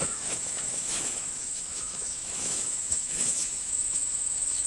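Insects trilling steadily in one unbroken high pitch. Over it come soft rustles and light scrapes as hands smooth a wet banana leaf and a steel spoon serves rice onto it.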